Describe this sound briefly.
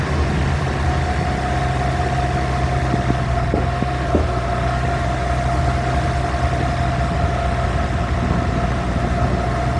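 Suzuki Grand Vitara SUV driving on a dirt road, its engine running steadily and tyres rolling, heard from outside on the roof, with scattered short knocks from the rough, potholed surface.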